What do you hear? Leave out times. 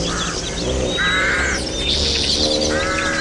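Birds chirping and trilling in short repeated calls, over a low steady rumble of a car's engine.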